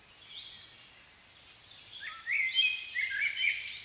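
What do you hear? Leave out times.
Birds singing and calling.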